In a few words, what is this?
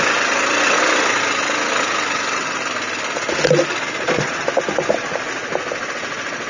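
ATV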